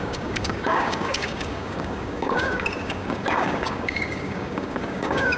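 Tennis rally on a hard court: a string of sharp racket-on-ball strikes about every second or so, with short shoe squeaks on the court between shots.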